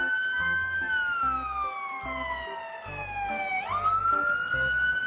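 Fire engine siren wailing: the tone holds high, falls slowly over about three seconds, then swoops quickly back up and cuts off suddenly near the end.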